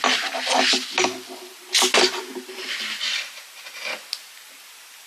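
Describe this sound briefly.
Handling noise: a plastic shoulder clip on a weapon light scraping and sliding off a nylon webbing strap.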